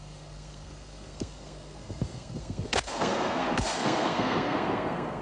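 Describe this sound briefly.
Two shotgun shots.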